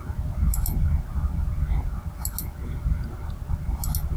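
Three faint computer mouse clicks, each a quick double snap, about a second and a half apart, over near silence.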